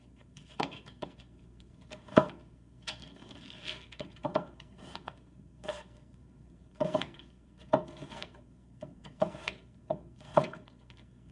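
Chef's knife dicing an onion on a plastic cutting board: a dozen or so sharp chopping knocks at an uneven pace, some coming in quick pairs.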